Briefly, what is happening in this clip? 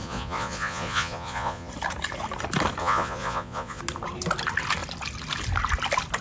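Metal paint scraper scraping old coating off a black telescope tube section held in soapy water, in runs of quick repeated strokes, with water splashing and dripping.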